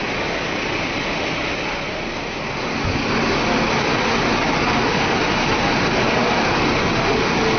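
Steady rumble of road traffic and vehicle engines, which gets louder about two and a half seconds in. Before that, quieter indistinct background noise.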